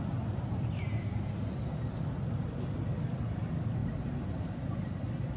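A young macaque gives a brief high-pitched squeal about two seconds in, preceded by a short falling squeak, over a steady low outdoor rumble.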